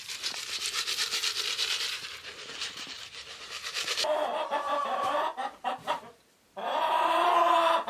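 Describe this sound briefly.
Hot ashes with glowing embers tipped from a pail onto snow: a crackly rush of noise in two pours.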